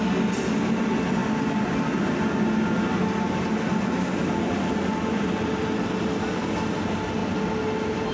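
Express train passing close along a station platform at speed: a steady, loud rumble of coaches rolling over the rails, with a faint steady hum underneath.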